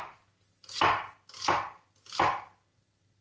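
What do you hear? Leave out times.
Kitchen knife chopping onion on a wooden cutting board.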